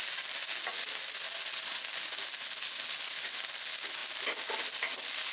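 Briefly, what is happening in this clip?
Cabbage, potatoes and fried fish-head pieces sizzling in a hot metal wok, with a few light scrapes of a metal spatula.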